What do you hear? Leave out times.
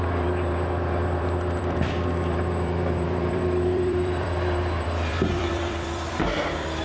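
Diesel engine of a 30-ton mobile crane running with a steady low drone.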